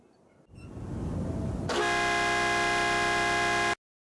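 A boat's air horn sounds one very loud, steady blast of about two seconds, several tones together, which cuts off abruptly. Before it, a low rumble swells up over about a second.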